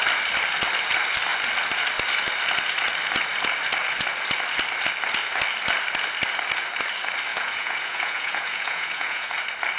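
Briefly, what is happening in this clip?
Audience and councillors applauding, many hands clapping at once.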